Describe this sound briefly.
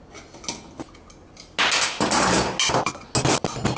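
Irregular sharp metal clanks and knocks, each with a short ringing tail, from hand work on metal conduit and fittings.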